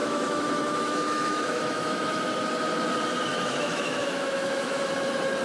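Electric go-kart's motor whining steadily at speed over a rushing noise. Its pitch rises gently, then dips a little about three and a half seconds in.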